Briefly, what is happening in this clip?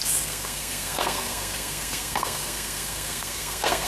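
A tennis ball bounced on a hard court by a player before serving.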